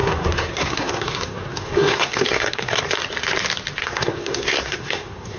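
Small clear plastic bag crinkling and rustling as hands open it, with quick irregular clicks, dying down after about five seconds.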